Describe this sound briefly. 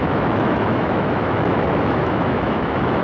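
Cessna Skylane in cruise flight: a loud, steady rush of airflow and propeller noise over the six-cylinder piston engine. The sound is heard through a camera mounted outside the aircraft, so wind on the microphone dominates.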